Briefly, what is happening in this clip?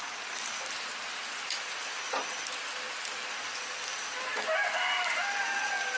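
Chicken feet sizzling over charcoal on a wire grill, a steady hiss with scattered sharp crackles and clicks of metal tongs.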